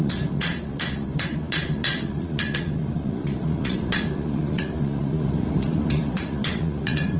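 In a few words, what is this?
hammer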